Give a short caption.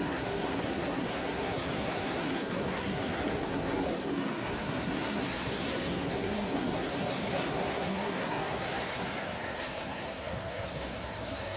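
Loaded freight gondola cars rolling past close by.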